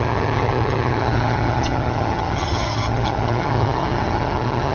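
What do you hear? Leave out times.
Steady low drone of the sportfishing boat's engines running at idle, with a hiss of wind and water over it.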